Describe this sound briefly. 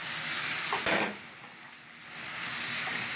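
Shrimp and sliced onions sizzling in a nonstick pan, stirred with a wooden spoon.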